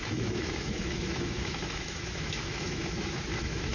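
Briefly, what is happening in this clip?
Thunderstorm noise.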